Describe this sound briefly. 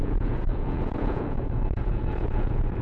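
Loud jet engine noise from a heavy airliner close by. It is a steady, dense roar with a few faint whining tones.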